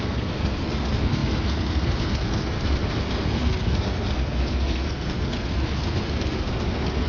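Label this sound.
rain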